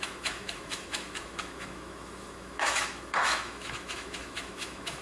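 Chef's knife chopping rapidly on a plastic cutting board, about five or six quick taps a second, mincing a vegetable finer. About three seconds in come two louder, longer strokes.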